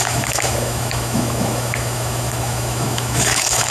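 Mostly quiet with a few faint ticks, then plastic wrapping crinkling as a hand handles it, starting about three and a half seconds in.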